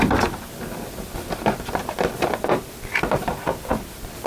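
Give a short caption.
Hands handling clear plastic packaging: irregular crinkles, taps and clicks.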